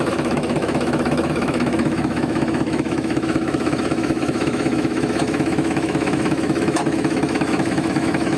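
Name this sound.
model tractor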